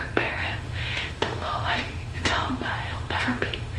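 A woman whispering close to the microphone, breathy and without voice, over a steady low hum.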